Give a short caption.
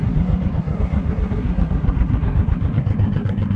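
2003 Honda VTX1800's 1,795 cc V-twin idling steadily.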